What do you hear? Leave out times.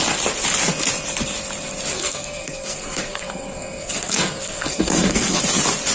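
Plastic bubble wrap crinkling and rustling as it is handled and pulled off a cardboard box, with irregular crackles and scrapes.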